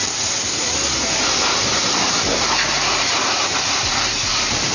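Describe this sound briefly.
High-pressure washer spraying water onto a car's underside and wheels on a wash lift: a steady, even hiss of spray.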